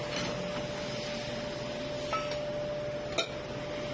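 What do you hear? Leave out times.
Electric polishing motor running with a steady hum.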